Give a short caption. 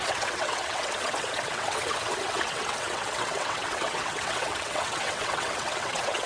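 Shallow rocky stream rushing and splashing over boulders: a steady, even rush of water with no change in level.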